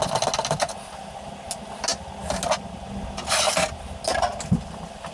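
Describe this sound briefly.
Irregular clicks, taps and light rattles of a computer motherboard and its screws being handled as the Amstrad CPC464's circuit board is unscrewed and lifted out of its plastic case.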